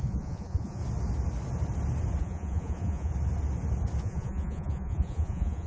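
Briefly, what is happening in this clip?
Steady low rumble of an ITX-Saemaeul electric multiple-unit train running at speed, heard from inside the passenger car.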